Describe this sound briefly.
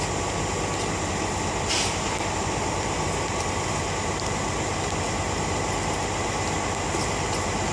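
Caterpillar 374 excavator's Cat C15 ACERT diesel running steadily at idle. A few sharp knocks come from wooden planks being handled and laid on the road.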